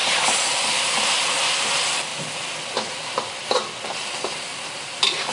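Pork searing in hot oil in a wok, sizzling steadily with scattered pops and clicks. The sizzle drops a little about two seconds in.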